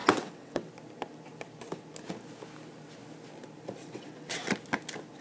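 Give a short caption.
Cardboard toy packaging being opened and a clear plastic blister tray slid out.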